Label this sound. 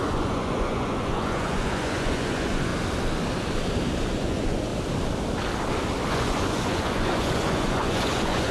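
surf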